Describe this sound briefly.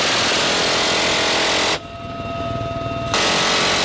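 Door-mounted minigun on a UH helicopter firing long, continuous bursts, each a fast buzzing stream of shots; there are four long bursts and one very short one. Between the bursts the helicopter's steady engine whine carries on.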